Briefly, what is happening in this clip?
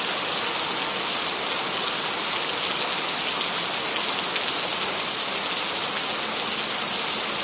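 Steady rain falling, an even hiss of many drops.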